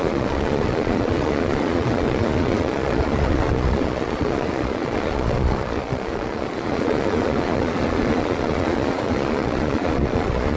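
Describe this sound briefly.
Heavy rain pouring steadily, a dense even hiss, with occasional low rumbles of wind buffeting the microphone.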